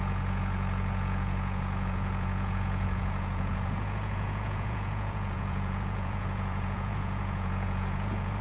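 Diesel engines of a farm tractor and a JCB 3DX backhoe loader idling steadily with a deep, even hum.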